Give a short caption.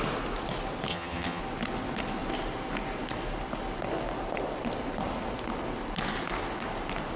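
Basketball sneakers striking a hardwood gym floor during a sprint with stops and turns: quick, irregular sharp footfalls.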